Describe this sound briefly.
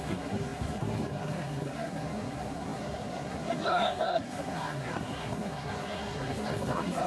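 Indistinct shouts and calls from lacrosse players and coaches across the field, scattered through the whole stretch, over a steady mechanical hum like a running motor.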